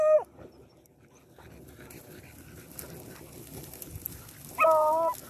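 Rabbit-hunting hounds giving short, high yelping bays as they search for a rabbit's scent: one right at the start and one about four and a half seconds in, with the pack rustling through grass between.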